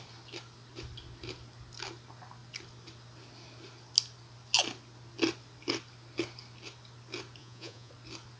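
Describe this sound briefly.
Fresh cucumber slices being chewed: faint, scattered crunches and mouth clicks at an irregular pace.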